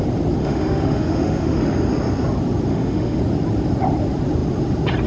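Steady low rumbling outdoor noise, with a couple of brief high chirps near the end.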